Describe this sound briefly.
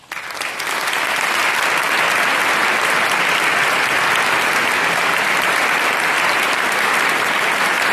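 Audience applause.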